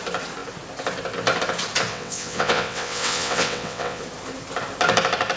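Marker pen writing on a whiteboard: scratchy strokes in several bursts, the loudest about a second and a half, three seconds and five seconds in.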